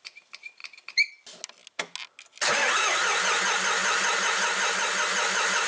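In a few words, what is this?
tractor starter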